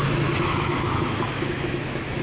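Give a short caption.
A car passing close by on the road.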